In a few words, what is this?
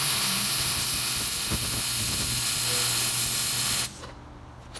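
welder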